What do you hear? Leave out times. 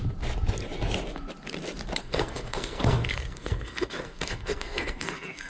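A snap-off utility knife cutting open the taped plastic wrapping of a cardboard parcel: irregular crinkling and scraping of the wrap, with sharp snaps as the tape gives.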